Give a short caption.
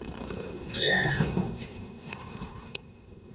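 A young kitten meowing.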